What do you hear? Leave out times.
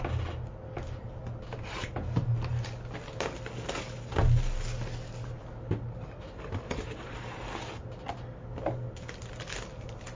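Trading card pack wrappers being torn open and crinkled, with the packs and cards handled: many short rips and crackles coming and going.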